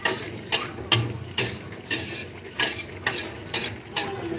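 Metal spatula scraping and knocking around an aluminium wok, about two strokes a second, as a coconut-milk stew is stirred to keep the coconut milk from curdling.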